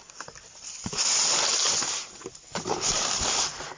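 A cardboard boot box being opened and the thin plastic bag inside rustling and crinkling, in two noisy spells: one from about a second in, and a shorter one near three seconds.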